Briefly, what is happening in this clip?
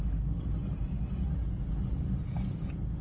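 Mother cat purring steadily while her newborn kittens nurse, a continuous low rumble with a rapid flutter.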